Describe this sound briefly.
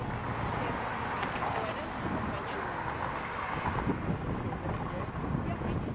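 A woman talking close to the microphone, over steady road traffic noise.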